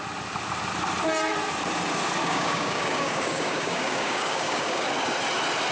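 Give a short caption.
Horn of a KAI diesel locomotive giving several warning blasts as the train approaches.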